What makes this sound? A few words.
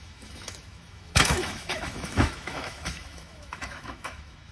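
knock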